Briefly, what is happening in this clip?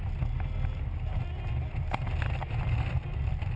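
Steady low rumble of wind and road noise from a touring motorcycle cruising along a road, recorded from a camera on the bike.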